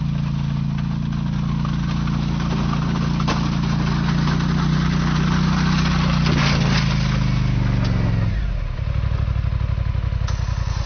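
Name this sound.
ATV engine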